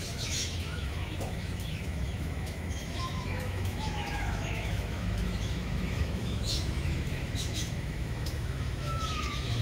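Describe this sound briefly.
Small birds chirping and calling: many short high chirps scattered through.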